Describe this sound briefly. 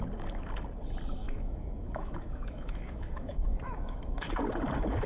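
Steady rush of river water, with sloshing and a few brief, sharper splashes.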